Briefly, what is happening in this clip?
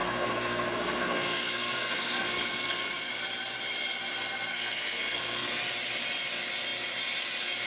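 Delta band saw running and cutting a circle out of a scrap MDF board, a steady machine sound.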